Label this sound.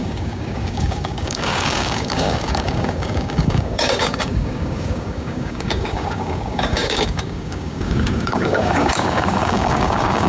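boiling pot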